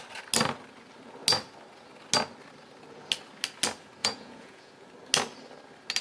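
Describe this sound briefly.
Two Beyblade Shogun Steel tops, Samurai Ifrit and Ninja Salamander, spinning in a plastic stadium and clashing again and again with sharp clicks and knocks.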